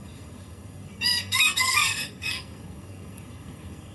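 A rooster crowing once, a loud call of about a second and a half near the middle, over faint steady background.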